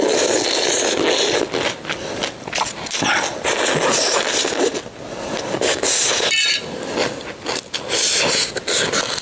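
Rice vermicelli noodles in spicy soup being slurped in several long, noisy draws, with chewing and short clicks between them.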